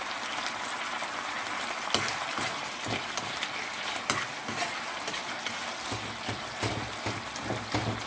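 Sauce-coated peppers and onions sizzling in a non-stick frying pan as a spatula stirs them, with a few sharp scrapes and knocks of the spatula against the pan.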